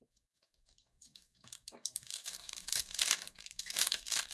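A foil wrapper of a Panini Prizm Draft Picks basketball card pack being torn open, crinkling and crackling. After a few soft clicks of cards being handled, the crackling starts about two seconds in and gets loud.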